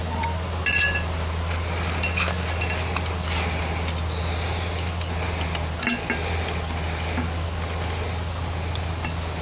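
A large glass jar clinking and tapping now and then as a gloved hand works at its mouth: a few sharp clinks, the loudest about six seconds in, with lighter ticks between.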